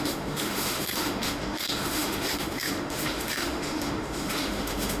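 Crisp crunches of teeth biting into and chewing a raw long green chili pepper: a series of sharp crunches that die away after about five seconds.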